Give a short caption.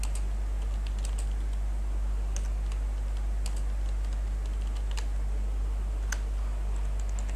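Typing on a computer keyboard: irregular, scattered keystrokes over a steady low hum.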